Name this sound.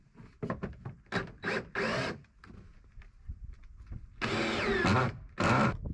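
cordless drill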